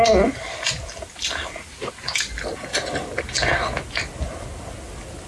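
A child chewing a soft hotteok, with soft mouth clicks and smacks throughout. A short vocal sound just under half a second in is the loudest moment.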